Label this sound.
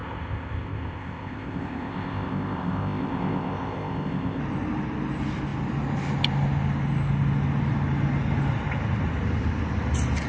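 car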